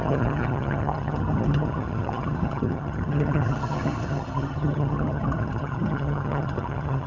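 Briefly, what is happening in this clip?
Scuba diver breathing through a regulator underwater.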